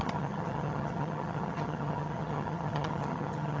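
Room tone: a steady hum with a few faint clicks scattered through it.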